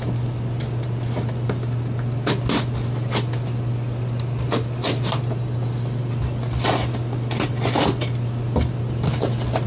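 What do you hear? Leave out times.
A cardboard shipping box being cut open with a knife and handled: scattered scrapes, clicks and crackles of the blade on the tape and the cardboard being pulled open, with a steady low hum underneath.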